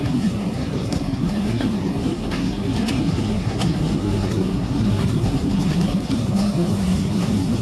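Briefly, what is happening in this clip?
Kiddie-ride train running around its circular steel track: a steady, even rumble with no breaks.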